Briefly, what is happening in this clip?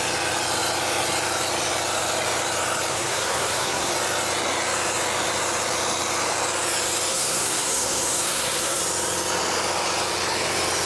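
Spray foam gun spraying open-cell foam with a steady hiss that swells now and then, over the constant drone of machinery running.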